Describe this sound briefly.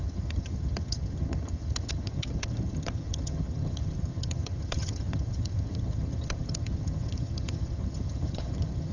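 Wood campfire crackling, with irregular sharp snaps and pops over a low rumble.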